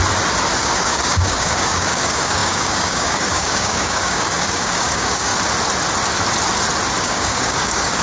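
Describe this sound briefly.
Heavy rain falling steadily as an even hiss of drops.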